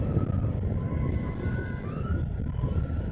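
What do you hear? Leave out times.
Moving motorcycle heard from the pillion: steady engine and road noise under heavy wind buffeting on the microphone, with a faint wavering whine.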